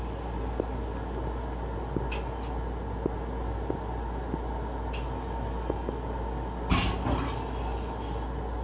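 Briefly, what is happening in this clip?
Steady low rumble of an LIRR M7 electric railcar heard inside its small restroom, with a few sharp knocks.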